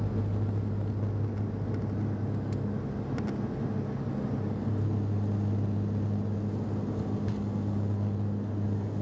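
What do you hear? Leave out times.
Bombardier Dash 8 Q400's Pratt & Whitney PW150A turboprops at takeoff power during the takeoff roll, heard from the cabin: a steady low propeller drone.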